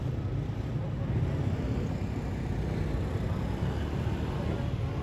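Jet airliner flying low overhead, its engines making a steady, deep rumbling noise.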